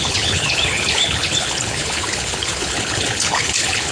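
Shallow rainwater stream trickling steadily over mud and stones. A bird chirps in a quick repeated series during the first second and a half.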